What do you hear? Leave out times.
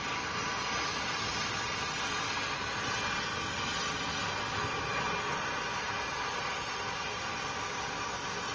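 Oxy-acetylene torch hissing against the rusted steel of a bus's airbag support.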